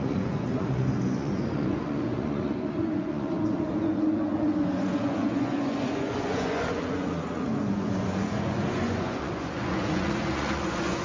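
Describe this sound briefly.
A pack of endurance race cars, prototypes and GT cars, passing at racing speed. It is loud, with several engines sounding at once and their pitch rising and falling as each car goes by.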